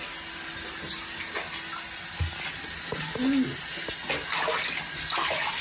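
Handheld shower head spraying water over a wet puppy in a bathtub, with water splashing in the tub; a low thump about two and a half seconds in, and the splashing gets busier in the second half.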